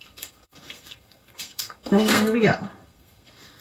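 Small scissors snipping thin paper, a handful of short, light clicks over about two seconds as a thin stem is fussy-cut out.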